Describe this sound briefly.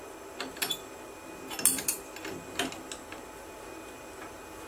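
Sharp clicks and clacks of hard plastic and metal being handled at a CNC router's spindle: the magnetic dust boot coming off and a touch-probe clip going onto the bit.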